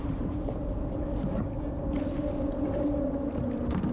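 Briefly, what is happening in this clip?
A boat's engine running steadily, a constant hum, with wind noise on the microphone and a few knocks and clatters of gear handled in a kayak.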